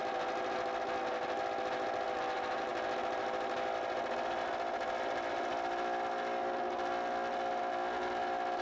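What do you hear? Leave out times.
Honda RC213V MotoGP bike's 1000 cc V4 engine running at a steady fast idle.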